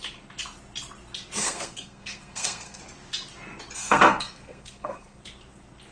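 Chopsticks clicking and tapping against ceramic dishes during a meal, small clicks throughout with one louder knock about three and a half seconds in.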